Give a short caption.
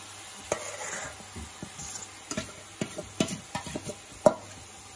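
Marinated chicken sizzling in hot oil in a metal pot, with a metal slotted spoon scraping and clinking against the pot and bowl as the chicken is tipped in and stirred.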